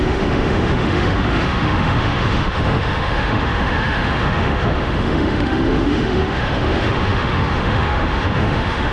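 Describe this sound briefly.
Dirt bike engine running under a rider on a downhill trail.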